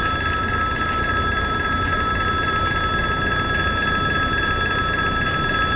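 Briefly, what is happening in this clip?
Railway level-crossing warning bell ringing continuously and steadily, a high unbroken ringing, with a low rumble underneath.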